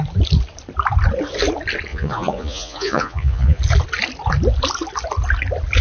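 Paddling an inflatable kayak: irregular splashes and drips of water from the paddle blades, over soft low thumps.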